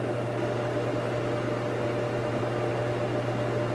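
Steady background hum and hiss with a faint constant high tone, unchanging throughout, like a fan or appliance running in a small room.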